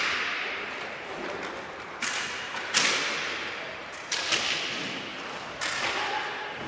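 Inline hockey sticks and puck cracking against the rink floor and boards: about six sharp hits, each ringing on and dying away over about a second in a large echoing hall, the loudest about three seconds in.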